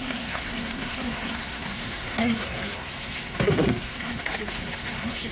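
Chicken pieces deep-frying in a large pot of oil, a steady sizzle. A single knock comes about two and a half seconds in, and about a second later a quick run of spoon clinks against a pot, the loudest moment.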